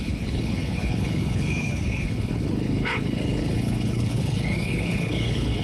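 Steady road traffic rumble with several short vehicle horn toots, one of them briefly rising and falling in pitch.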